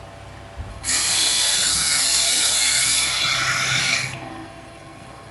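Philips AT610 three-head rotary electric shaver: a click about half a second in, then the shaver runs with a steady high whir for about three seconds and stops abruptly.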